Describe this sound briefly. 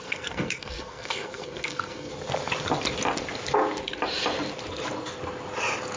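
Close-up eating sounds: fingers scraping and scooping rice on a stainless steel plate, with chewing and mouth sounds. The clicks and scrapes come irregularly over a faint steady hum.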